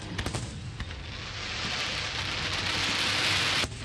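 Fireworks: a few sharp bangs in the first second, then a dense hissing crackle, like rain, for about two and a half seconds that cuts off suddenly, over a steady low rumble.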